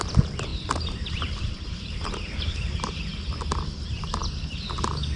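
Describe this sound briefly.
Footsteps through leaf litter and twigs, making scattered sharp clicks, with birds chirping and calling in the background over a low rumble.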